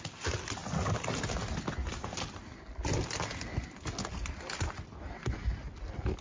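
Footsteps climbing concrete steps, shoes scuffing on the concrete and dry twigs and brush crackling underfoot in an irregular series of sharp clicks.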